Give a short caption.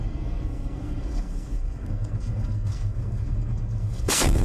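Car driving, heard from inside: a steady low rumble of engine and tyres.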